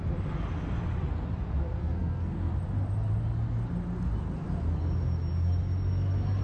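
Street traffic: a steady low engine rumble of nearby vehicles, cutting in after a brief dropout at the start.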